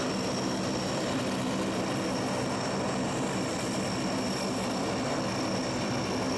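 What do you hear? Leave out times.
Lockheed C-130H Hercules taxiing with all four Allison T56 turboprop engines running: a steady propeller drone with a high turbine whine over it.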